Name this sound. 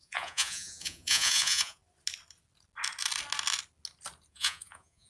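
tortoise chewing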